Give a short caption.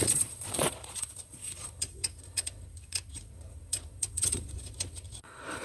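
Steel links of Trygg studded Ice and Forestry tire chains clinking and rattling as the side chain is handled and hooked up by hand: irregular sharp metallic clinks, sometimes several close together.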